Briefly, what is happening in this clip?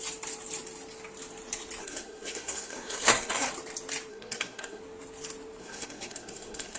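Biscuits clicking and clattering on a stainless-steel plate as they are set down, with the crinkle of plastic biscuit wrappers being torn open. Irregular clicks throughout.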